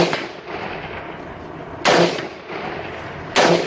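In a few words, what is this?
rifle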